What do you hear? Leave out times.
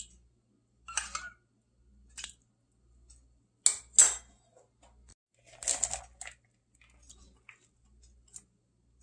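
Kitchen handling sounds: a stainless measuring cup, a wooden spoon and an earthenware ttukbaegi pot clink, tap and scrape in about a dozen short knocks.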